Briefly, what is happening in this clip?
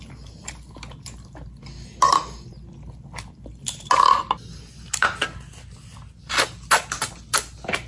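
A person eating close to the microphone: chewing and wet mouth clicks.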